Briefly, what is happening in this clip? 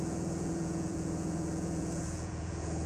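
Single-engine piston engine and propeller of a Van's RV light aircraft, heard from inside the cockpit on final approach and touchdown. It drones steadily at reduced power, and its note shifts a few times.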